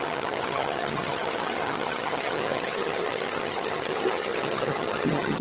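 A mountain stream running over rocks in small cascades: a steady rushing and splashing of water. Just before the end it cuts off and footsteps on a gravel path begin.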